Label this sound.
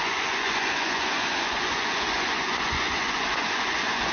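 dam overflow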